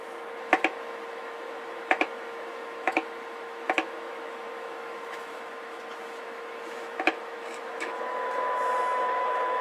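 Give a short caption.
Stryker SR-955 CB radio's receiver hissing through its speaker with a steady tone under the noise, during a receive sensitivity check from a signal generator.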